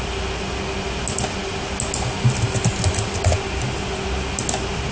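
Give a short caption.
Computer keyboard typing: short, scattered runs of keystrokes with pauses between them.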